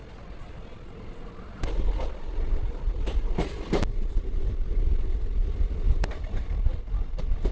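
Indian passenger train running, heard from the coach doorway. A steady rumble grows heavier about one and a half seconds in, with wind buffeting the microphone. Sharp clacks of wheels over rail joints come at irregular intervals, several of them close together around the middle.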